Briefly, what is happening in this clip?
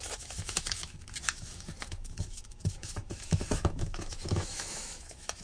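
A paper dollar bill being folded by hand: crisp crinkles and snaps of the banknote as creases are made.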